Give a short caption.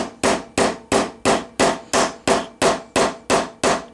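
Small wood-handled hammer tapping a pin into the aluminium body of a manual knurling tool during final assembly.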